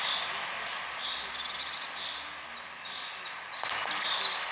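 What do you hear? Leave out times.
Outdoor summer countryside ambience.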